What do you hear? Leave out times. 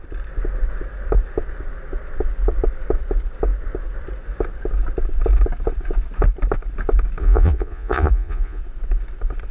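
Wind buffeting a helmet-mounted action camera's microphone on a mountain-bike ride down a dirt trail, a constant rumble with a steady hiss over it. Frequent irregular clicks, knocks and rattles from the bike and tyres jolting over the rough ground.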